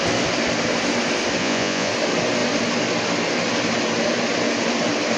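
Steady background hiss of room noise, even and unchanging, with nothing else standing out.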